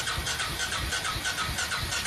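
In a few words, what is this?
ATV starter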